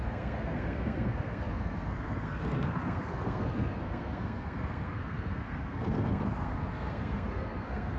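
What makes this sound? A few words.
road traffic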